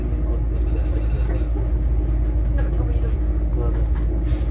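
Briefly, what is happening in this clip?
Interior of an InterCity 125 (HST) passenger coach as the train moves off from a station and gathers speed: a steady low rumble with a constant hum underneath.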